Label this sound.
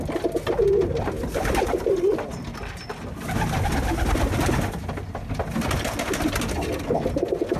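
pigeon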